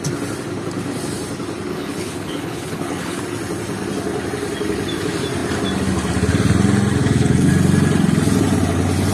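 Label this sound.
vehicle engine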